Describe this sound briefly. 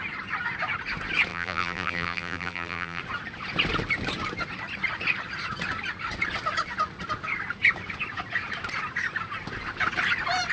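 A large flock of 27-day-old broiler chickens clucking and cheeping all together, a dense continuous chatter of many overlapping short calls.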